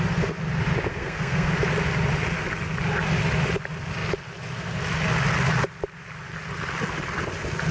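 Low, steady rumble of an idling 4x4 engine under gusty wind buffeting the microphone, with two short drops in level about four and six seconds in.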